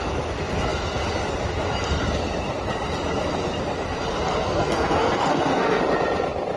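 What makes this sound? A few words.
passenger train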